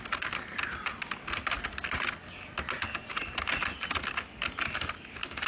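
Computer keyboard typing: a run of irregular, quick key clicks, with a brief lull a little before halfway.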